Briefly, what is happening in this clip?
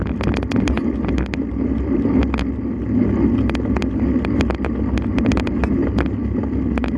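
Bicycle ridden fast over rough ground during a mountain-bike marathon: steady rumble of tyres and wind on the microphone, with constant rattling and knocks from the bumps.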